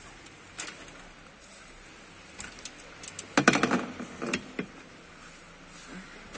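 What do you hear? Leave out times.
Manual wheelchair being taken apart by hand: scattered clicks, rattles and knocks of its metal frame and quick-release wheels being unlocked and handled.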